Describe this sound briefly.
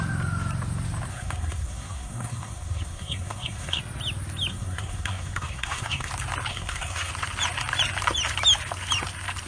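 Newly hatched ducklings peeping.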